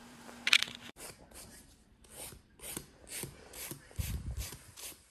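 A nail file rasping back and forth across a fingernail in quick strokes, about four a second, for roughly four seconds. A short sharp sound comes just before it, and a steady faint hiss follows near the end.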